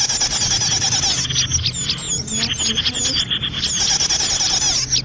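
Small songbirds singing, several at once, in rapid high trills and quick chirps: a lure recording used to call in small birds for trapping.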